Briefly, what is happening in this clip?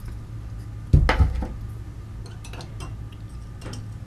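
Art supplies handled on a tabletop while gluing.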